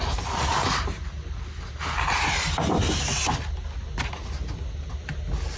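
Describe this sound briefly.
Paper pages of a hardbound photobook turned by hand: soft swishes and rubs of the sheets several times.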